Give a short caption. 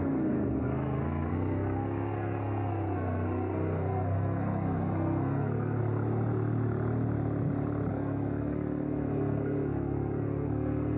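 Engine of a lifted 4x4 off-roader on big mud tires running and revving off-road in mud, its pitch rising and falling in repeated swells.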